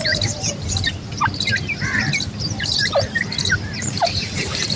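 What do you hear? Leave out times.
Grey francolins giving soft chirps and short, sharp 'cut' notes, scattered irregularly.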